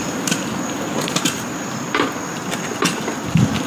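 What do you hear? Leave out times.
Kick scooter's small wheels rolling on pavement, with irregular sharp clicks and knocks over a faint rolling noise.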